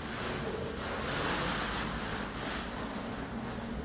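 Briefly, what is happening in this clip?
Clear plastic wrapping rustling and crinkling as it is pulled off a motorcycle exhaust pipe, in several handfuls.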